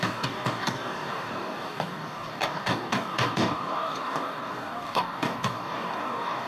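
Irregular sharp taps and knocks on a wide steel tantuni pan as a gloved hand presses a flatbread sheet down onto it, about a dozen, the loudest bunched around two and a half to three and a half seconds in, over a faint steady hiss.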